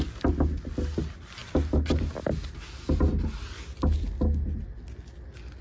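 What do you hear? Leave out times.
A paintbrush stroked back and forth over cedar boards, brushing on clear exterior sealer.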